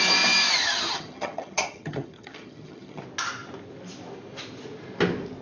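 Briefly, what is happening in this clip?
Cordless drill-driver backing screws out of the oven's sheet-metal top cover.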